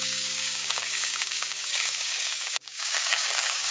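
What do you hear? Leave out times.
Marinated fish pieces sizzling as they fry in hot mustard oil in a wok, with steady spitting and the occasional scrape of a spatula.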